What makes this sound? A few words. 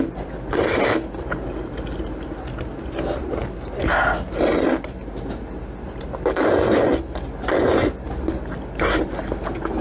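noodle slurping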